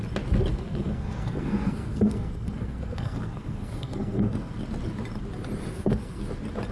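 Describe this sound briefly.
Egg yolks, sugar and starch being whisked in a bowl.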